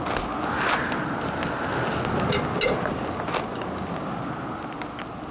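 A small campfire crackling, with a handful of sharp snaps scattered over a steady outdoor hiss.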